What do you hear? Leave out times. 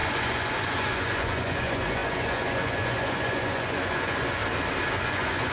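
Handheld hair dryer running steadily while being waved over hair: a constant rushing of air with a faint steady whine from its motor.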